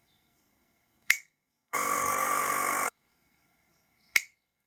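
Two sharp finger snaps about three seconds apart. Between them comes about a second of steady humming noise that starts and stops abruptly.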